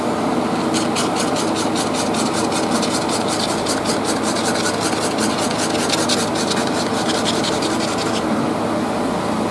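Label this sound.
paintbrush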